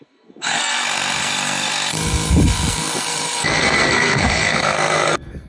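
X2Power cordless lithium-battery tire inflator's compressor running steadily as it pumps air into a truck tyre, starting about half a second in and cutting off suddenly near the end. Its tone shifts abruptly twice along the way.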